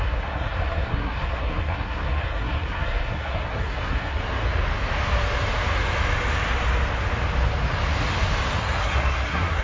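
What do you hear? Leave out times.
Wind buffeting the microphone in a steady low rumble, over road traffic noise from a nearby road.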